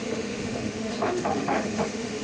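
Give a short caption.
Puris frying in hot oil in a kadhai: a steady sizzle, with two short clusters of light taps and scrapes as the metal ladle works against the pan.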